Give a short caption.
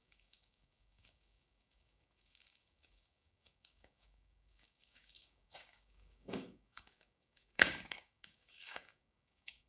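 Small plastic tubs of soft modelling clay handled and opened: irregular crackles, snaps and tearing sounds as the thin plastic flexes and the clay is peeled out, with quiet gaps between.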